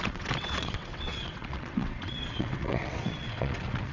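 Footsteps and handling knocks as someone walks across a porch. A short, high, slightly falling chirp repeats about once a second.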